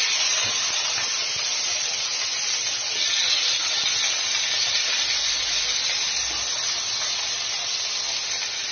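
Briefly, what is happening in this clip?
Raw chicken cubes and garlic sizzling in hot oil in a nonstick frying pan.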